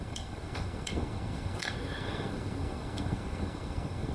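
Small, sharp clicks of metal tweezers on the tiny plastic flip-up sights of a 1/6 scale toy RPG: a few scattered ticks, then one louder click near the end.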